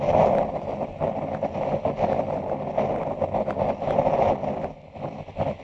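50-ton Miller Industries Vulcan 950 rotator tow truck running under load, its engine and hydraulics working the boom as it booms in over a rolled semi-trailer.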